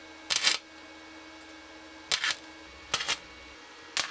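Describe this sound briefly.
A few sharp clicks as a bar clamp is adjusted.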